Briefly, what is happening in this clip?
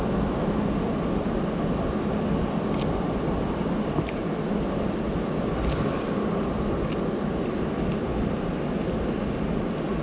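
Steady city street noise, a constant traffic rumble.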